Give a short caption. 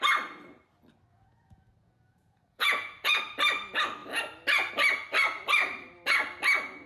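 Puppy yapping.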